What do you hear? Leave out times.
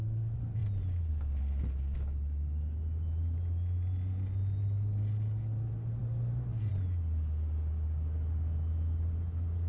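1980 Volkswagen Rabbit pickup's engine pulling through the gears.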